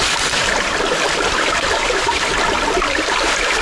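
Small, shallow forest stream at low water, trickling gently and steadily.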